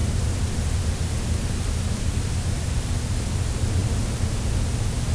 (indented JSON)
{
  "title": "Old airport, Taavi Tulev, Summernight",
  "latitude": "59.53",
  "longitude": "26.29",
  "altitude": "43",
  "timezone": "Europe/Berlin"
}